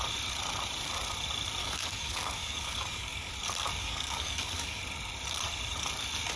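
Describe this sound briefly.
Motorized cat toy with a spinning feather wand running under a faint steady hum, with scattered light taps, scrapes and clicks as a cat bats at the feathers.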